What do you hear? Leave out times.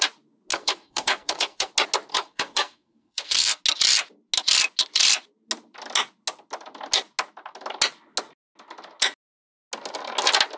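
Small metal magnetic balls clicking and snapping together under the fingers in quick, irregular clicks.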